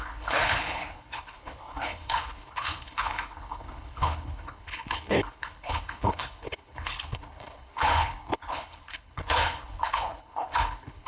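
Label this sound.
laptop handling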